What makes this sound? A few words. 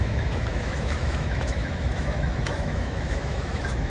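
road traffic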